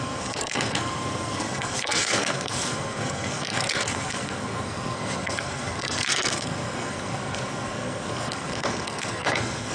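A cat pawing and biting at a gift's red bow and wrapping paper, which rustles and crackles in short bursts, about seven of them, the loudest near the start and in the middle.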